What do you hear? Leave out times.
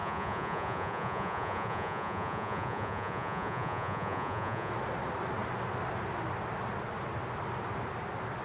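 Steady road traffic noise.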